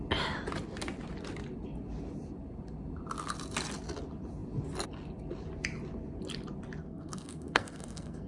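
A person chewing and biting crunchy food, with irregular crunches every second or so over a quiet background.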